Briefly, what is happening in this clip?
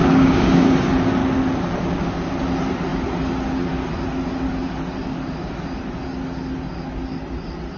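A single locomotive running light through a station without stopping.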